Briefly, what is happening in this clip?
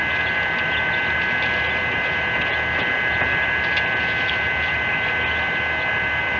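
A steady hum with a constant high-pitched whine and a few faint, scattered ticks.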